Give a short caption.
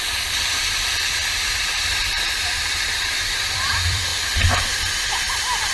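Steady rushing of a waterfall pouring into its pool, picked up at the water's surface.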